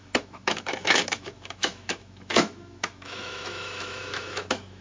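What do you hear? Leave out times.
Plastic clicks and clacks of a Betamax cassette being pushed into a Sony Betamovie camcorder's cassette compartment and the compartment being shut.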